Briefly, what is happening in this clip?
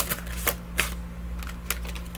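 A deck of tarot cards being shuffled by hand.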